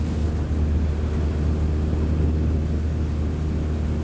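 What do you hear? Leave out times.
Motorboat engine running steadily at speed.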